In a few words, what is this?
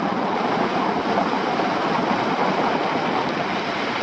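wind noise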